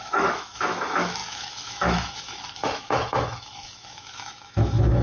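Wooden spoon stirring and scraping rice in a pot as it is sautéed in oil, a series of short scrapes and knocks against the pan with a faint sizzle. A dull thump comes near the end.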